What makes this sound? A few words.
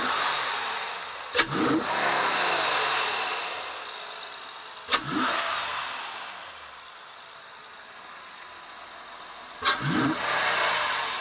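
car engine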